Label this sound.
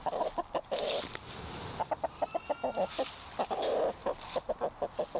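rooster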